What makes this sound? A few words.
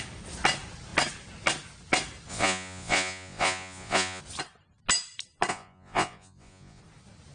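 cleaver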